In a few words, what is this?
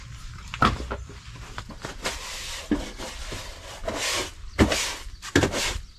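broom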